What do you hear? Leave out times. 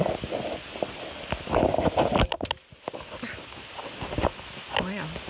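A smartphone being picked up and moved by hand while it records: rubbing and scraping on its microphone, broken by sharp knocks and clicks.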